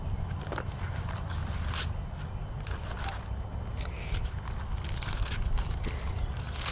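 Pages of a Bible being turned and handled while a passage is looked up: scattered soft paper rustles and crinkles, a few every second or two, over a low steady background rumble.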